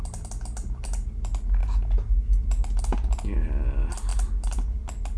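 Irregular clicking of a computer keyboard and mouse while the software is worked, many small taps in quick succession over a low steady hum.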